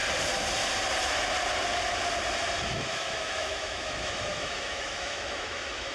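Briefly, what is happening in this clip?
Airbus Beluga XL's twin Rolls-Royce Trent 700 turbofans as it touches down and rolls out.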